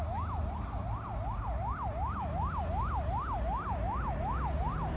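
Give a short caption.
Emergency vehicle siren in a fast yelp.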